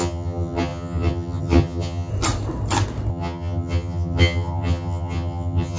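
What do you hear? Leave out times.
A metal spoon and fork clinking and scraping against a glass bowl while noodles are eaten: irregular sharp clicks, some louder than others, over a low steady hum.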